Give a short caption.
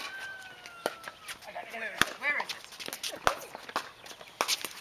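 Pickleball paddles striking a hard plastic ball.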